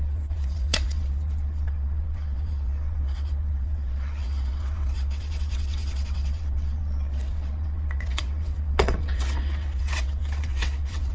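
A marker scratching across a paper card as a number is coloured in, with a couple of sharp clicks, over a steady low hum.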